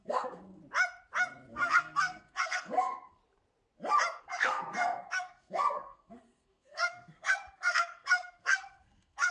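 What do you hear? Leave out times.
A small dog and a white cockatoo barking, the cockatoo mimicking the dog's bark. The barks come as rapid clusters of short yaps, with brief pauses between clusters.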